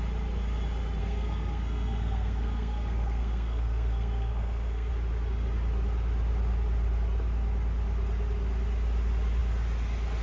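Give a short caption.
Engine of a houseboat running steadily: an even, unbroken drone with a strong low rumble underneath.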